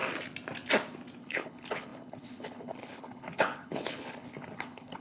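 Close-miked eating sounds: chewing with wet mouth smacks and scattered sharp clicks, the sharpest about three seconds in.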